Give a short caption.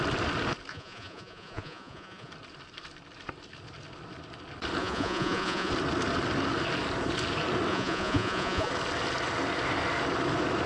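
Mountain bike descending fast over loose scree and gravel: tyres crunching, stones clattering and the bike rattling, under wind rushing over the camera microphone.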